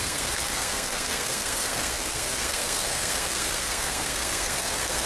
Rain and thunder (great recording)
Rain and distant thunder sound, recorded from the balcony.
Recorded with Zoom H1.
No editing, only normalized in Rx Advance 9.
Enjoy!